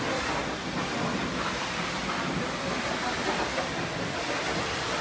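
Steady hissing noise with no distinct events.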